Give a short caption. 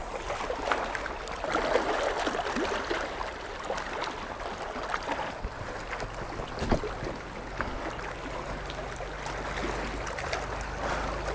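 Small waves lapping against a rocky shoreline, with scattered crunches and knocks of footsteps on loose stones.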